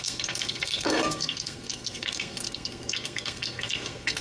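Dried bay leaves frying in hot oil in a skillet: a light sizzle with many small, irregular crackles and no big popping, since the dried leaves hold no moisture.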